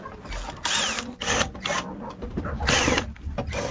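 Cordless drill-driver whirring faintly in several short bursts as it backs the screws out of an amplifier's cover.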